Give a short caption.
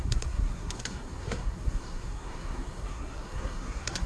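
Wind rumbling on the microphone of a camera riding on a moving mountain bike, with tyre and trail noise.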